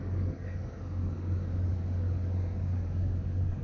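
A steady low rumble with a faint steady hum above it, which cuts off suddenly near the end.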